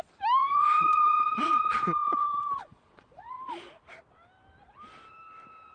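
A woman's long, high-pitched held scream, about two and a half seconds, as she skis downhill for the first time in years, followed by a second quieter held cry near the end.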